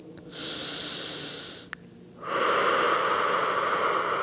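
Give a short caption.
A woman's slow, deep breathing close to the microphone.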